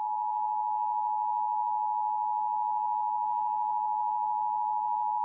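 Emergency Alert System attention signal: a loud, steady two-tone alarm tone (853 Hz and 960 Hz sounded together) that starts sharply and holds without a break, signalling that an emergency message follows.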